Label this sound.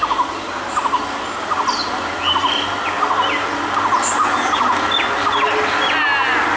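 bird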